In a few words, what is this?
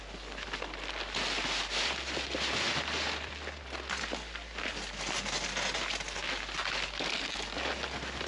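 tent fabric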